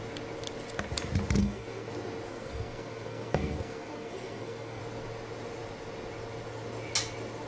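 A steady low electrical hum, with a few small metallic clicks and taps from flush cutters and a tiny JST crimp terminal being handled. The clicks come as a short cluster about half a second in, then a single knock, then one sharp click near the end.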